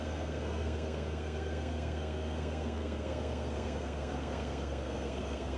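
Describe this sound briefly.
Cessna 182G's engine and propeller running at low power, heard from inside the cabin.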